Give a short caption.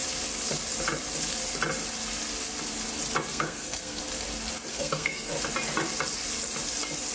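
Garlic and onion sizzling in pan drippings in a stainless steel pan, a steady hiss, with a wooden spatula scraping against the pan bottom again and again as it stirs.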